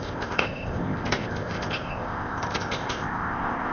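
Self-serve car wash coin and control box worked by hand: a string of sharp clicks and clacks at irregular intervals, three of them answered by a short high beep.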